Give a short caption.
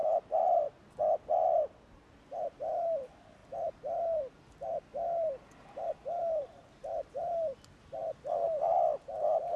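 Spotted dove giving its rapid 'gù' display coo.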